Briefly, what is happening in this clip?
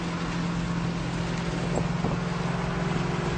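Car engine droning steadily with road noise at highway speed.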